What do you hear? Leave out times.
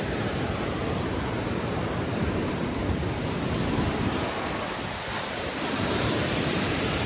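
Ocean waves breaking and washing up the beach in a steady rush, with wind rumbling on the microphone.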